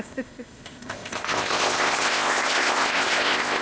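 Audience clapping, starting about a second in and quickly building to full, steady applause.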